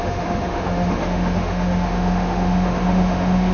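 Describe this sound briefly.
Hankyu 3300 series resistance-controlled electric train running, heard aboard the car: the traction motor whine rises slowly in pitch as the train gathers speed away from Nagaoka-Tenjin.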